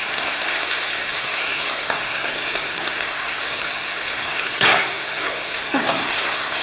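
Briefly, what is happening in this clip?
Chopped onions, tomatoes and cashews sizzling steadily in a small stainless-steel kadai over a gas flame.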